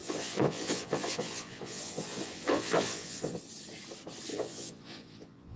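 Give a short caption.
A cloth rubbing back and forth across a wooden tabletop, wiping it down, with a few light knocks among the strokes.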